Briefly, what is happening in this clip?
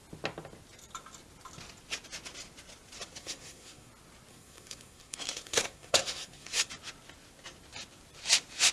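Irregular rustling and scraping as a foam pool noodle is handled and pressed against a thin galvanized sheet-metal plate on a workbench.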